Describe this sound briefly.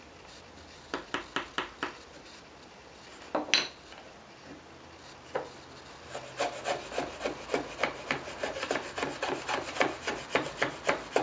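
Shop-built hand router plane cutting wood: its blade scrapes and shaves in quick short strokes, a few at a time early on.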